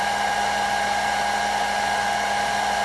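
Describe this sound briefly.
Hair dryer running steadily: a constant rush of blown air with a steady high whine from its motor.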